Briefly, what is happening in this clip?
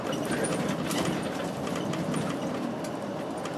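Diesel engine of a city route bus running steadily as it drives along, heard from inside the passenger cabin, with a low hum and occasional light rattles and clicks.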